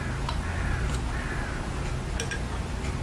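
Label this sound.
cylinder head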